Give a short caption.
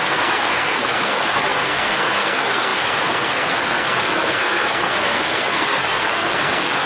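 Small waterfall sliding and splashing over rock slabs into a creek: a steady, even rush of water, bright and hissy with little low rumble.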